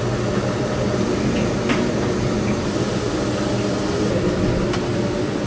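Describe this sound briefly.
Pizza kitchen noise: a steady machine hum, like an oven or extractor fan.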